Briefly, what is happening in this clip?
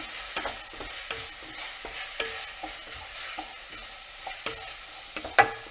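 Chopped onions and tomato sautéing in oil in a metal saucepan, sizzling steadily while a wooden spatula stirs them with repeated scrapes and knocks against the pan.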